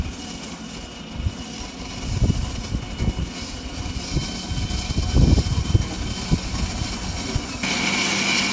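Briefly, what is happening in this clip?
High, steady whine of a radio-controlled scale MB trac's motors and front mower running as it cuts tall grass. For the first stretch it is fainter under irregular low rumbles of wind on the microphone.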